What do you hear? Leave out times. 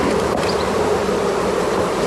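Honeybees humming steadily around an open hive; the colony is a bit annoyed from being kept open too long.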